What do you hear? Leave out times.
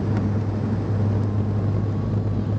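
Bombardier Dash 8 Q400's Pratt & Whitney PW150A turboprops at takeoff power during the takeoff roll, heard from the cabin: a steady low propeller drone.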